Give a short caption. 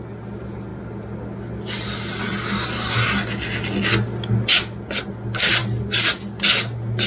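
Freshly sharpened kitchen knife slicing through a sheet of printed paper in a cutting test of its edge. The test is a quick run of many short, crisp cuts after a rustle of the paper being handled.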